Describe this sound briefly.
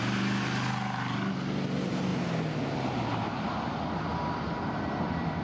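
Car engines revving hard and accelerating away, the exhaust note climbing and dropping in pitch with gear changes, over a steady background of traffic noise.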